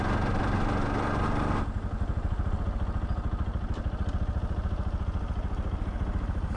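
Motorcycle riding with heavy wind and road rush. About two seconds in, the rush drops away suddenly, leaving the engine running at idle with a steady low pulsing.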